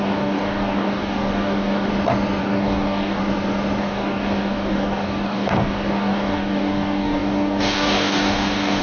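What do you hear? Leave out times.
Steady mechanical hum of a workshop fan or extractor.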